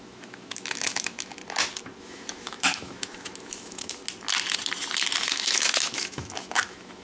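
Plastic shrink-wrap band on a plastic surprise egg being cut with scissors and torn off by hand: scattered crinkles and sharp clicks.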